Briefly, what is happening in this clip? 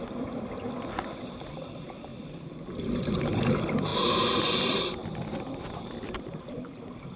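A scuba diver's breathing heard underwater.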